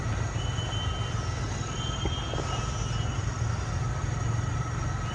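Steady drone of forest insects with several high whining tones, some fading in and out for a second or so at a time, over a steady low hum.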